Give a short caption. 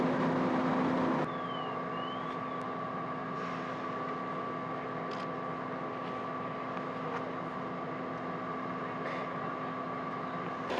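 A fire engine's diesel engine running steadily, a constant drone with a steady hum.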